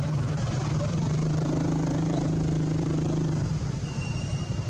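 A motor engine running steadily behind constant rumbling noise. Its steady hum is plainest from about a second and a half to nearly four seconds in.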